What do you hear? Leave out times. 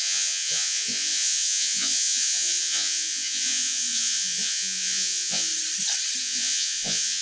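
Small whole crabs sizzling loudly in hot oil in a metal wok while a spatula stirs them.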